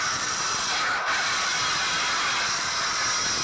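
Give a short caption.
Loud, steady whine of a jet airliner's turbines on the apron, with high held tones over a rushing noise.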